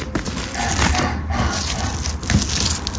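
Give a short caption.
Plastic cling film crinkling and rustling as hands roll and handle minced meat wrapped in it, with a few sharp small knocks.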